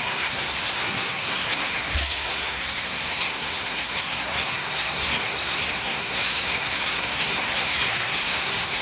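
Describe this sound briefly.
Steady rain falling, an even hiss with no letup.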